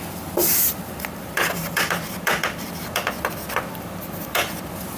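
Chalk writing on a chalkboard: a string of about a dozen sharp taps and short scratches as the strokes of a formula go down, with one brief hissing scrape near the start.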